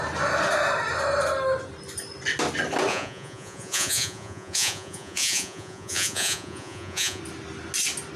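A steel spoon clinking and scraping against a steel plate in irregular clicks as cooked rice is mixed, starting about two and a half seconds in. Before that, a drawn-out animal call of about two seconds is heard in the background.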